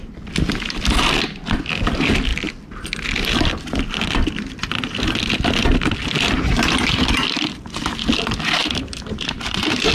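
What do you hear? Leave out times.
Ratchet on a long socket extension working bolts, a run of quick clicks and metal taps.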